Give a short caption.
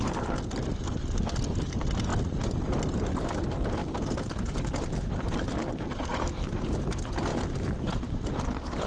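Downhill mountain bike clattering and rattling over a loose, rocky trail, tyres crunching on stones with a constant run of small knocks, under wind rushing on the microphone.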